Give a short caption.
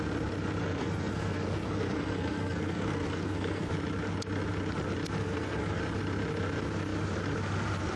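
Small boat's tiller-steered outboard motor running steadily underway, a constant low drone with water and wind noise around it.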